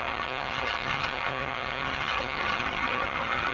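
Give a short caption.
Roulette ball running around the wheel's track, a steady whirring that slowly fades as it loses speed.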